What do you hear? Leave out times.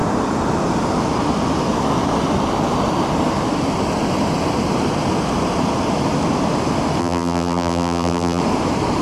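Steady rush of water from a small waterfall spilling into a stream pool, an even noise that doesn't change.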